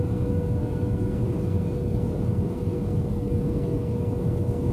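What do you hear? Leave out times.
Airbus A320-200 cabin noise on the landing approach.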